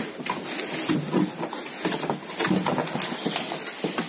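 Scattered knocks and clatter as the open metal chassis of a homemade battery starter-charger is lifted and turned over by hand, with its parts and heavy cables shifting.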